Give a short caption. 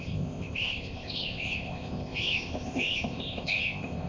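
Birds chirping, a steady scatter of short high chirps, over a faint low outdoor background noise.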